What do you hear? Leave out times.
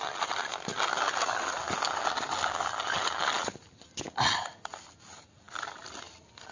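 Wired remote-control toy car driving on rough concrete: its small electric motor and plastic gears whirring and its plastic wheels rolling.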